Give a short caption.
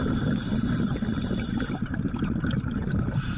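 Scuba diver breathing through an open-circuit regulator, heard up close on the diver's camera: hissing breaths alternating with the bubbling rush of exhaled air.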